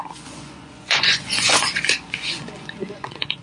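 A paperback picture book's page being turned: paper rustling with a few soft clicks and taps, starting about a second in.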